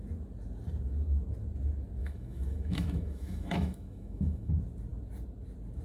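A high-top sneaker being handled and set on a tabletop: a few short knocks of the gum rubber sole against the table about two and a half to four and a half seconds in, over a steady low rumble.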